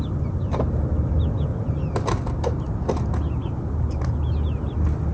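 A few sharp knocks and clatters from the wooden chicken coop's door and latch being handled, over a steady low rumble, with short bird chirps throughout.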